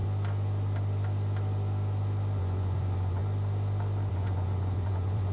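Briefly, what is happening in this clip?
Aquarium equipment humming steadily at a low pitch, with a few faint ticks scattered over it.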